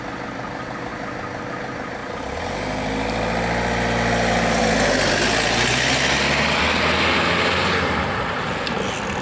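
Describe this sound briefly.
A road vehicle drives past close by.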